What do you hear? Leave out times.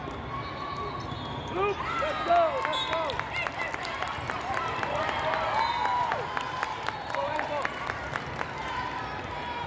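Echoing sports hall full of volleyball play: constant chatter of players and spectators.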